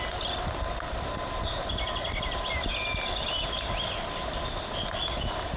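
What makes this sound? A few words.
songbird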